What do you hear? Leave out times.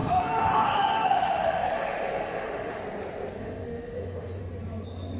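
Players' voices and calls during an indoor volleyball game, echoing in a large hall.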